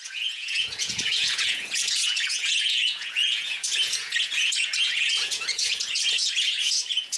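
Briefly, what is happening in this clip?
A room full of budgerigars chattering continuously, a dense mix of warbling and many short, sharp chirps and calls.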